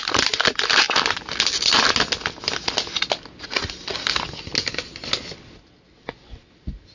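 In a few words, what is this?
card wrapper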